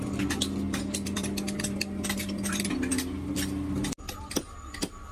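A machine running with a steady hum under rapid metallic clicking and clinking. About four seconds in, it cuts off to a quieter background with a steady high tone and a few scattered knocks.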